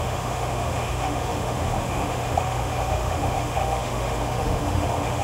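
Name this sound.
washing machine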